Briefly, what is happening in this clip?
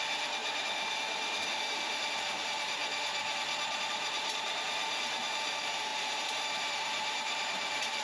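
Electric drain snake (power auger) running steadily to clear a clogged kitchen sink drain. It makes a continuous motor sound whose pitch wavers slightly without stopping.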